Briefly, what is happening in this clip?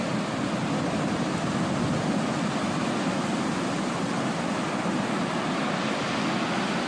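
Ocean surf breaking on a sandy beach.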